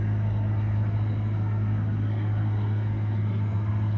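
A steady low hum with a faint even hiss, unchanging throughout.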